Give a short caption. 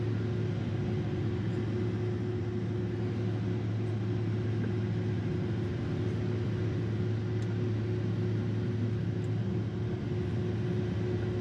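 Cabin noise inside a Boeing 767-300ER holding on the ground with its engines at idle.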